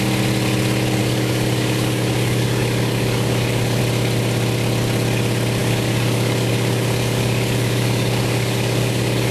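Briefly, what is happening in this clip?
Float plane's piston engine and propeller, heard from inside the cabin, running with a steady drone.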